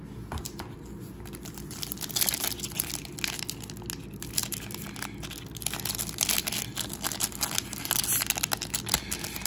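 Plastic wrapper of a 2001 Upper Deck Golf trading-card pack crinkling and tearing as hands work at a pack that resists opening. Quieter handling comes first, then a dense run of crackles from about one and a half seconds in.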